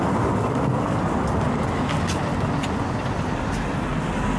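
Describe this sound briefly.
Steady city street noise of traffic on wet roads, with a low rumble on the microphone and a few faint clicks scattered through.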